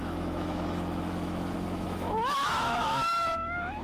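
Go-kart engine running steadily at speed, with a passenger's long high-pitched cry of excitement about halfway through that rises, wavers, then holds.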